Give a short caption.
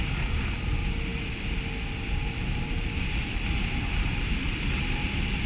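A powered glider's propeller motor runs at a steady pitch.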